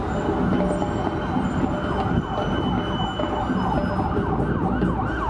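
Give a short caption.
Siren of a Metropolitan Police Vauxhall Astra response car on an emergency call, sounding a rapid yelp.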